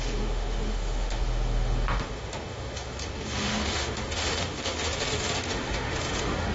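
Deep, steady hum of tactile vibration transducers fixed to a recliner's legs, playing a low tone that cuts off suddenly about two seconds in. Faint scattered clicks follow, then a brief loud rustle near the end as a person gets up from the chair.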